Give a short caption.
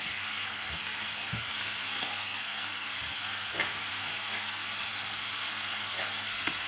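Sliced beef sizzling in hot oil in a nonstick frying pan as it is stir-fried, a steady hiss throughout. A few knocks of wooden chopsticks against the pan come as the meat is turned.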